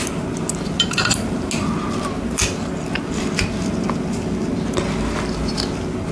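Scattered small clicks and ticks of metal tweezers and fingers handling a smartphone motherboard and its metal shield cans, the loudest about two and a half seconds in, over a faint steady hum.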